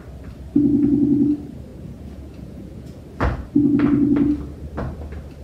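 Ringing tone of an outgoing call waiting to be answered: a short steady tone sounds twice, about three seconds apart. A few faint clicks fall in between.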